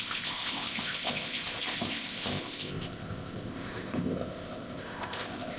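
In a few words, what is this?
water tap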